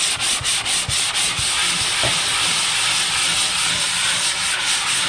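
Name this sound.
sanding block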